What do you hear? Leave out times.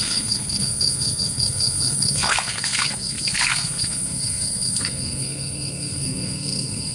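Insects chirping in a steady, rapid, pulsing trill, over a low steady background noise.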